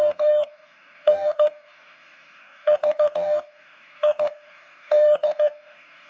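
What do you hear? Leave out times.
Morse code sent as a single steady mid-pitched beep tone, keyed on and off in short dots and longer dashes with pauses between letters and words.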